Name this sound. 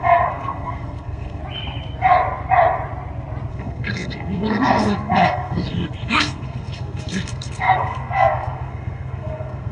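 dog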